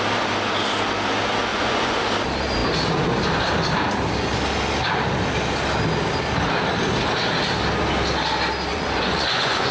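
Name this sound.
excavator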